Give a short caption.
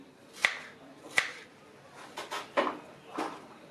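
Knife slicing strawberries on a plastic cutting board: a string of short, sharp, irregular taps as the blade strikes the board.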